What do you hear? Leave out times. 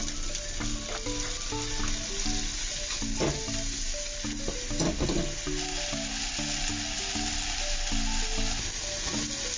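Butter, sliced onion and shiitake and shimeji mushrooms sizzling as they are sautéed in a small saucepan, with a spatula stirring and now and then clicking against the pan.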